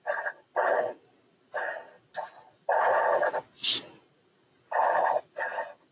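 Black Sharpie marker stroking across paper: about ten short strokes with pauses between, one longer stroke about two and a half seconds in, as the rungs and bracing of a ladder are inked.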